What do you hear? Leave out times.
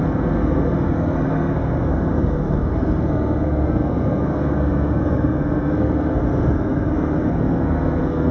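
Land Rover Defender 110's 300Tdi 2.5-litre four-cylinder turbo-diesel engine droning steadily at a near-constant cruising speed, heard from inside the cab over a continuous rush of road noise.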